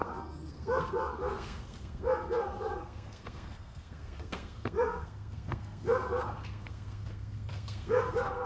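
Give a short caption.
A dog barking in short runs of two or three barks, on and off throughout.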